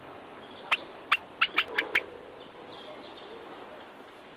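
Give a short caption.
Common bulbul of the Moroccan race (Pycnonotus barbatus barbatus) singing.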